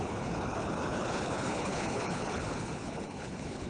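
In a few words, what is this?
ocean surf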